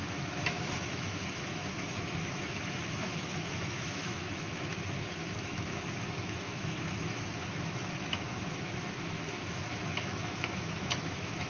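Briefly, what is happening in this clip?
Steady hiss of vegetables stir-frying in a wok on a gas stove, with a few light clicks of a wooden spatula against the pan.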